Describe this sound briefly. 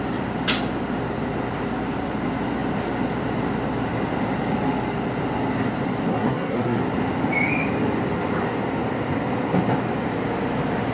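Seibu 2000 series electric commuter train running along the track and into a station, heard from the cab: a steady rumble of wheels and motors.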